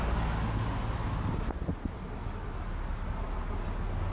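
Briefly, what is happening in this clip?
Clicks and knocks of a car door being opened and handled.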